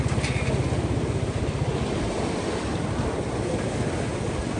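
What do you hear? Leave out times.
A small engine running steadily, with a continuous low, rapid chugging.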